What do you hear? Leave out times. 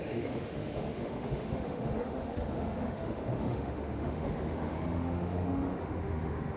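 City street traffic.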